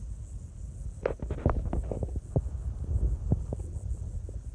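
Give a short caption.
Insects trilling steadily in a high, finely pulsing chorus, over a low rumble. A few sharp clicks and knocks stand out.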